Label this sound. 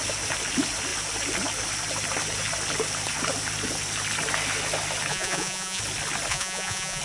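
eider duck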